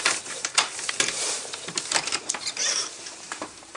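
A metal lever door handle clicking and the cabin door being opened, followed by a run of knocks, clicks and rustling as the doorway is passed.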